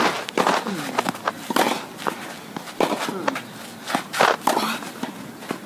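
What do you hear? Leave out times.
A tennis ball struck back and forth by rackets in a clay-court rally.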